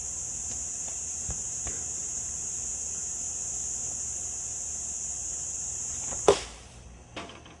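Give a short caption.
A cicada's steady high-pitched buzz, with a few light knocks.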